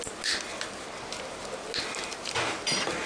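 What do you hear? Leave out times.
Wire cutters snipping into the copper stator winding of a refrigerator compressor motor, cutting it free on one side so the winding can be pulled out. A handful of sharp, irregularly spaced snips.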